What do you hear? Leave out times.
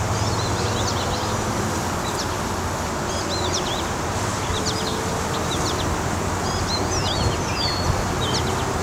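Steady hum of a honey bee swarm clustered on a branch.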